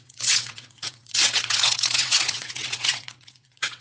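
Foil trading-card pack wrapper crinkling and tearing as it is handled and ripped open, in several bursts with a longer stretch in the middle, then a couple of sharp clicks near the end.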